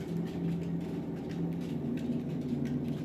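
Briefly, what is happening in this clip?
Rice mill machinery running: a steady motor hum under a dense rattle, with grain pouring from the chute into metal tins.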